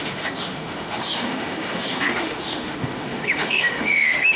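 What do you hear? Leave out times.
A garden bird chirping.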